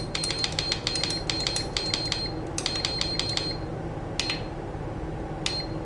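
iMAX B6AC LiPo charger's buttons being pressed over and over, each press giving a short high beep: a quick run of beeps as the charge current and capacity are stepped down, a second short run just after three seconds, then two single beeps.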